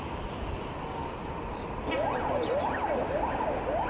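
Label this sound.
siren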